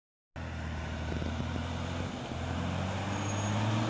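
A motor vehicle's engine running after a half-second silence, its pitch dipping about two seconds in and then climbing as it revs up and grows louder.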